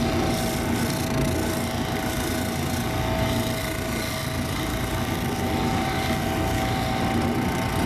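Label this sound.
polishing machine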